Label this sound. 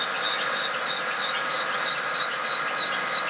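band saw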